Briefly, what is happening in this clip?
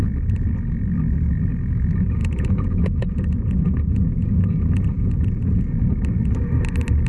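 Mountain bike riding along a dirt trail: a steady low rumble of tyres and wind, with frequent clicks and rattles from the bike over bumps.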